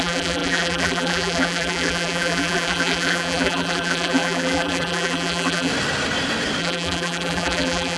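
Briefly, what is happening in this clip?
Freight train cars rolling past steadily, their wheels running on the rails.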